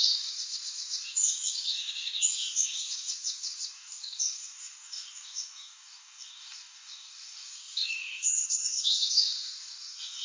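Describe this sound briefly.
A songbird singing.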